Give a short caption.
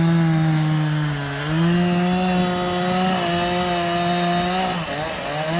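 Two-stroke chainsaw cutting into the base of a standing tree for felling. The engine pitch sags as the chain bites into the wood and climbs again as it frees, over and over.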